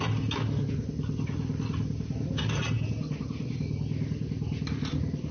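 Mustard seeds sizzling in hot oil in a kadhai, with a few sharp pops scattered through, over a steady low hum.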